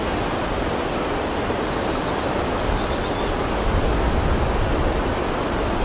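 Steady outdoor wind-like noise with a small bird singing a quick run of high chirps about half a second in, and a shorter phrase around four and a half seconds in.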